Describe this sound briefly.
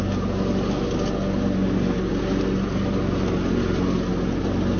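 Cub Cadet Ultima ZT1 zero-turn riding mower's engine running steadily at an even pitch while mowing.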